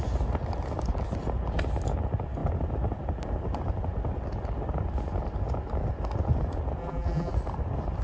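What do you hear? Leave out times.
Steady low rumbling room noise with a few faint clicks.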